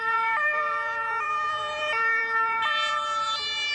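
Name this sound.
police siren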